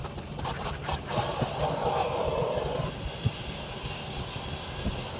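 Steam cleaner hissing steadily, starting about a second in after a few clicks of handling.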